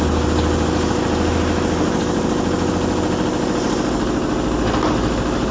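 LG front-loading washing machine running with a steady motor hum while it drains, its pump pushing water out through the drain hose. There is a short click about five seconds in.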